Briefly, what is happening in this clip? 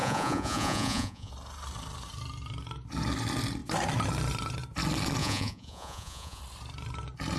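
Adult tiger roaring: a run of about five loud roars.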